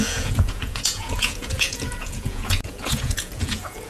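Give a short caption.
Close-up eating sounds: wet chewing and lip smacks with irregular sharp clicks, and squelching as rice and curry are mixed by hand on a steel plate.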